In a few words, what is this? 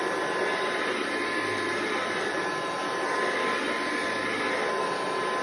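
vacuum cleaner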